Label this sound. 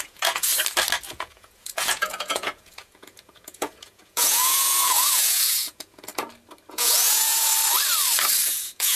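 cordless drill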